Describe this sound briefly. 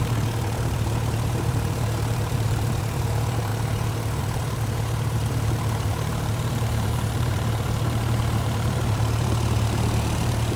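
Light single-engine airplane's piston engine and propeller running at low power while taxiing, a steady low drone heard from inside the cabin.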